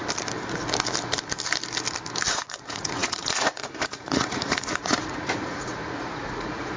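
Foil trading-card pack wrappers crinkling and tearing as the packs are opened by hand: a dense run of sharp crackles that stops about five seconds in.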